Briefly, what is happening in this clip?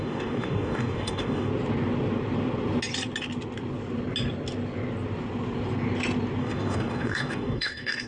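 Miniature stainless steel toy pots, cups and plates clinking as they are handled and set down on a concrete floor: scattered small metallic clicks.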